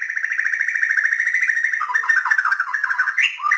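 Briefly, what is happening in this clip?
White-rumped shama singing.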